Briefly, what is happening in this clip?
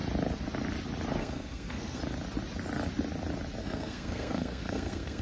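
A domestic cat purring softly: a low, steady rumble with a few faint ticks over it.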